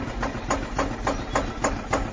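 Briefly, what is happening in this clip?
Tractor engine running with a fast, even chugging beat.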